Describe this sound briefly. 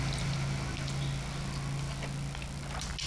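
Close-miked chewing of meat bitten off the bone.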